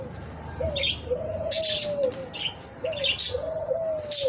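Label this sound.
dove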